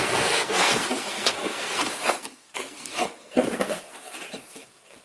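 Cardboard rubbing and scraping as a snug inner box is slid up out of its outer carton, for about three seconds. Then a few short knocks and rustles of the packaging being handled, fading toward the end.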